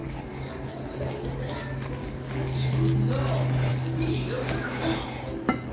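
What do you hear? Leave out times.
Wooden spoon stirring a thick, crumbly banana-bread batter of almond and buckwheat flour in a glass bowl.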